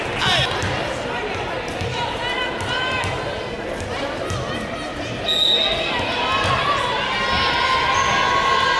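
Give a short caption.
Volleyball arena ambience during and just after a timeout: crowd chatter and a volleyball thumping on the hardwood court.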